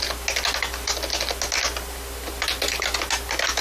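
Typing on a computer keyboard: quick runs of key clicks, a short pause a little past halfway, then more keystrokes.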